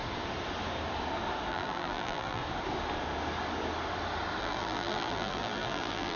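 A moving road vehicle's engine drone and road noise, heard from inside: a steady low hum under a wash of rolling noise.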